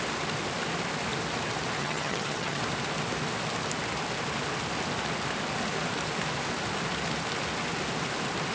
Ambiance Waterfall Small Close Loop Stereo
Waterfall - Small Size - Close Recording (loop)
Gear : Sony PCM D100
field-recording, water, loop, relaxing, pcmd100, ambiant, nature, recording, clean, flow, stream, sony, watefall, close, creek, ambient